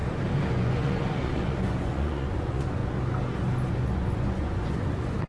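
Steady low rumble of background noise with a faint hum, cutting out suddenly near the end.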